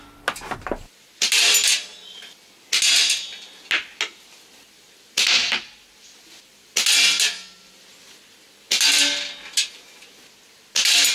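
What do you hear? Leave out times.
Barnett Black Widow slingshot firing 10 mm stainless steel balls at a steel target.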